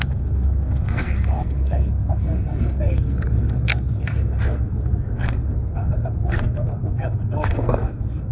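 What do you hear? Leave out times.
Baitcasting rod and reel being worked during a cast and retrieve.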